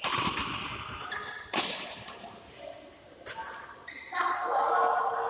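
Badminton rackets striking a shuttlecock, echoing in a sports hall: two hard hits about a second and a half apart, then a few lighter knocks. Near the end a man's voice calls out.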